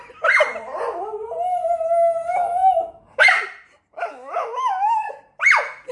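Staffordshire bull terrier vocalizing excitedly: a few sharp barks and yips, with a long, steady howl held for over a second about a second in. She is excited at being offered a walk.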